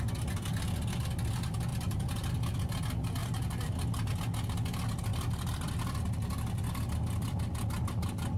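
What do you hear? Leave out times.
Cammed small-block Chevy V8 in a 1983 Chevy C10, breathing through long-tube headers and short 12-inch glasspack mufflers with turn-downs, idling with a lopey cam rhythm.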